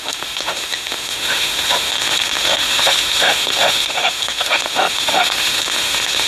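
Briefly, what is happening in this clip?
Banana pancake frying in a steep-sided pan over a flame: a steady sizzle with many scattered crackles and clicks.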